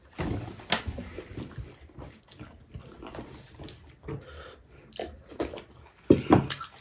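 Close-up eating sounds: irregular chewing, lip smacking and wet mouth clicks as chicken drumsticks and rice are eaten by hand, with gulps of water swallowed from a glass.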